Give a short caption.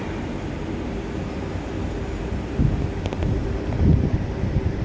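Wind buffeting the microphone.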